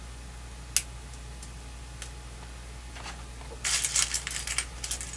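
Small lightweight aluminum brackets clinking as they are handled: one sharp click, a few faint ticks, then a quick run of metallic jangling clinks about three and a half seconds in, over a faint low hum.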